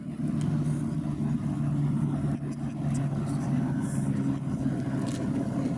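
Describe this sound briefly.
Steady low engine drone with a constant hum, running evenly throughout.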